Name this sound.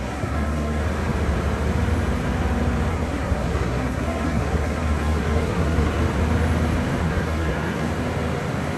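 diesel engine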